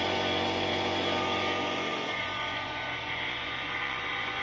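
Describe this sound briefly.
dev.a automatic film processor running: a steady machine hum made of several steady tones.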